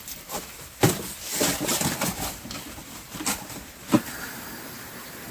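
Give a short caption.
Cardboard carton being folded up into a box by hand: a few sharp knocks and slaps of the flaps.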